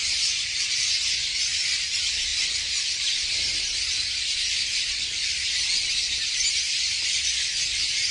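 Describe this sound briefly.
A large flock of zebra finches calling all at once, their chirps merging into a dense, steady high chatter.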